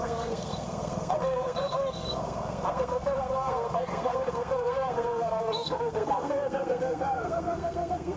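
Men's voices calling out without a break over a vehicle engine running steadily, with a few short high beeps.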